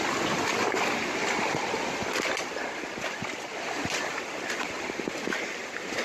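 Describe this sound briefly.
Flash-flooded creek rushing steadily, with leaves and branches rustling and twigs snapping now and then as someone pushes through wet brush.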